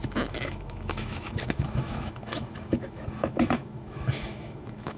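Scattered light clicks, scrapes and rustles of a cardboard rip card being peeled open and the mini card inside being handled.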